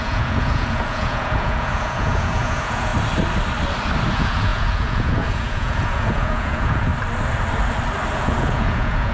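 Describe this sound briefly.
Steady wind rush buffeting the microphone of a camera on a moving road bike, over the hum of tyres on pavement.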